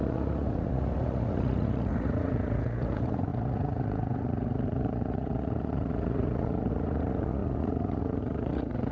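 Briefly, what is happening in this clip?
Single-cylinder four-stroke Honda trail bike engine running under load on a steep rocky climb, revs rising and falling with the throttle.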